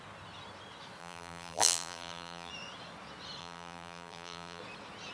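Callaway RAZR Fit Xtreme driver striking a teed-up golf ball off the tee: one sharp crack about one and a half seconds in.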